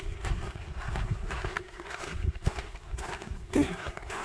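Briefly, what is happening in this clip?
Footsteps on gravel, a person walking with a low rumble beneath the steps.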